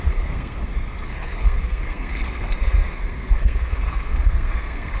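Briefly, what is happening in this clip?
Shallow river running over a stony bed, a steady rushing wash. A low rumble of wind on the microphone runs under it, with a few brief louder spikes.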